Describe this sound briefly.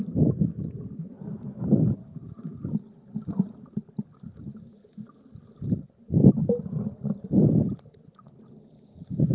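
Muffled underwater water noise picked up through an iPhone's waterproof case.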